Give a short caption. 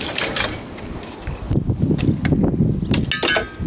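Wiring and bent metal frame of a scrapped industrial drive cabinet being handled and pulled about: rustling and rumbling with a few sharp clicks and knocks.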